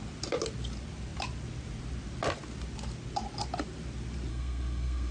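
Hard plastic clicks and knocks from a small essential-oil diffuser's cover and base being pushed and twisted together to refit the top: a handful of separate clicks, the sharpest about two and a half seconds in.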